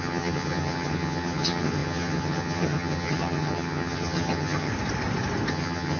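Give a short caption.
Steady rain falling, with sharp drip taps at irregular intervals.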